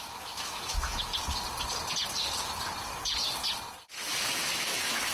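Birds chirping in short, high calls over an outdoor ambience, then after a brief cut about four seconds in, steady rain falling.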